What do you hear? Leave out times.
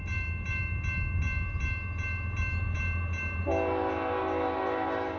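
A grade-crossing bell rings steadily and rapidly as a diesel locomotive leading a BNSF track geometry train rumbles toward the crossing and sounds its air horn for it.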